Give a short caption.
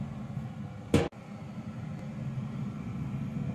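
Pellet grill running.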